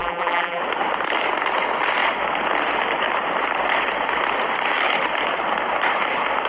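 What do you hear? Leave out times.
Aerial fireworks bursting in quick succession: a dense, continuous crackle with many sharp bangs and pops throughout.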